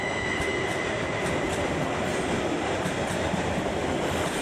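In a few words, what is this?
train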